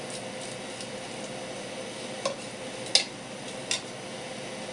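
Kitchen knife skinning a red gurnard (houbou) fillet on a wooden cutting board: scattered light clicks and taps of the blade and skin against the board, the sharpest about three seconds in, over a steady background hiss and hum.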